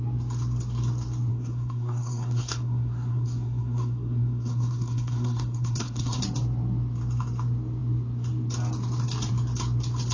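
Typing on a computer keyboard: quick irregular runs of key clicks with brief pauses between them, over a steady low hum.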